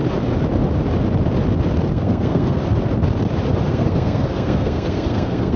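Strong storm wind buffeting the microphone in a steady, dense rush, mixed with heavy surf breaking on the sea.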